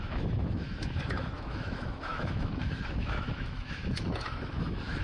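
Wind buffeting the microphone of an on-board camera on a mountain bike in motion, with scattered clicks and rattles from the bike as it rides over the trail.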